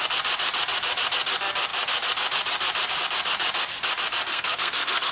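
Spirit box sweeping rapidly through radio stations: hissing static chopped into quick, even pulses, about nine or ten a second, with no clear voice in it.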